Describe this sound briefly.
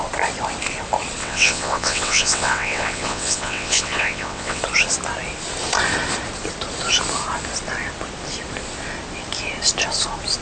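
Soft whispering by a woman, with scattered faint clicks and rustles from small handling noises.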